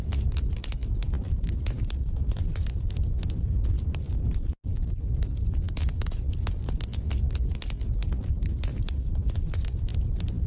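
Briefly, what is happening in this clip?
Wood fire crackling in a fireplace: irregular sharp pops and snaps over a steady low rumble of the flames.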